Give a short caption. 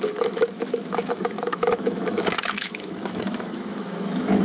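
Twin-shaft shredder running, its toothed rotors crunching and grinding through plastic tubs of Play-Doh and a liquid-filled container that splashes as it bursts.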